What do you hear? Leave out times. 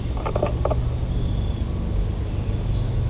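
Garden ambience at dusk: a steady high insect trill under scattered short, high bird chirps, over a low background rumble.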